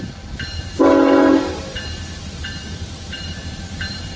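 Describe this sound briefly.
Air horn of a Florida East Coast freight locomotive sounding for a grade crossing.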